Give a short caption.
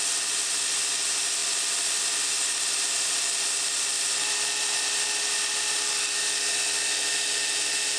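Workshop power tools shaping wooden knife-handle scales: a bandsaw cutting wood.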